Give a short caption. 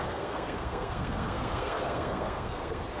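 Sea waves washing and wind buffeting the microphone.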